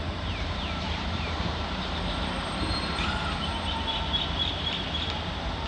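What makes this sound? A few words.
diesel locomotive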